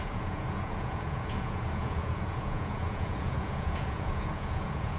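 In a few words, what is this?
elevator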